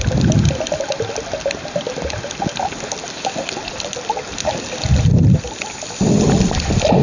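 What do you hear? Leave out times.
Water sloshing and gurgling around an underwater camera while snorkelling, heard muffled.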